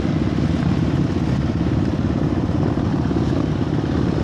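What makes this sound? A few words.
dirt bike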